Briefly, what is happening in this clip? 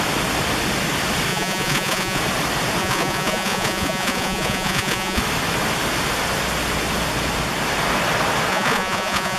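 Heavy thunderstorm rain and strong wind: a loud, steady, dense rushing hiss.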